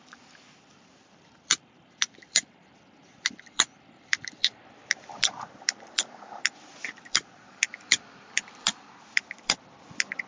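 A run of sharp, irregular clicks and taps that come faster in the second half, over a faint low hum of distant traffic.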